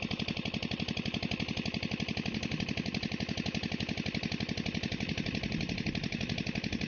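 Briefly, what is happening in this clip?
A small engine running steadily with a fast, even pulse.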